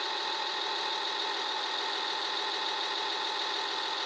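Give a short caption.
Simulated diesel engine idling from a radio-controlled heavy-equipment model's sound module: a steady, rattly drone from a small speaker.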